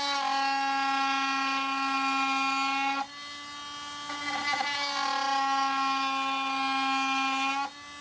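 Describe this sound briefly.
Makita cordless oscillating multi-tool plunge-cutting into a pine board.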